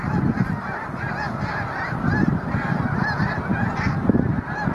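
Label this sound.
snow geese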